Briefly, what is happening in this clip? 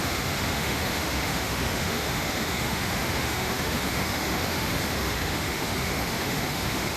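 Monsoon-swollen waterfall in full flood, a torrent of white water pouring over a rock face with a steady rushing roar.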